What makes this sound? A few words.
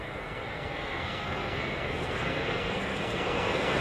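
jet airliner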